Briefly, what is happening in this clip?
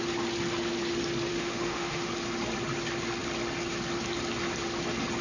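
Steady trickle of running water, likely from a backyard swimming pool, with a constant low hum underneath.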